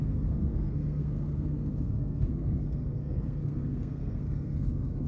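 Gasoline Ford Ranger pickup driving at a steady speed on a snow-covered road, heard from inside the cab: an even low engine drone over tyre and road rumble.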